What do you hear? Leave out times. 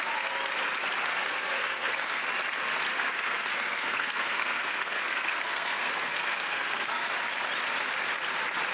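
Large theatre audience applauding: steady, sustained clapping from a full house.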